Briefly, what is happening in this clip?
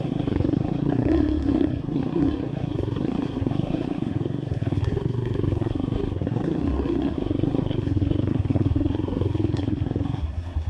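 Dirt-bike engine idling.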